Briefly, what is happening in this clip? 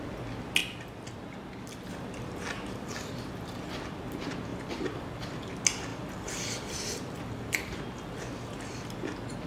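A person eating by hand: scattered crisp bites and chewing of raw green vegetables, with wet mouth and lip sounds, as short irregular clicks.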